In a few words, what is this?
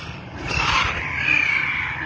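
bird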